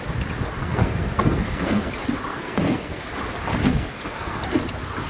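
Wind buffeting the microphone over the wash of waves against a small boat's hull, with a few short knocks.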